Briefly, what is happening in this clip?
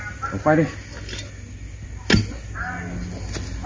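A few sharp knocks.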